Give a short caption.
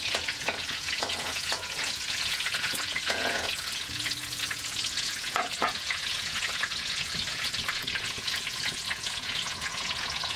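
Pieces of goonch catfish frying in hot oil in an iron wok.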